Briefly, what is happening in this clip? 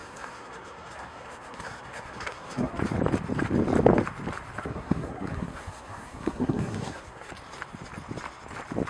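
Footsteps of a person walking and running with a DSLR on a handheld stabilizer, picked up by the camera's built-in microphone over a steady hiss.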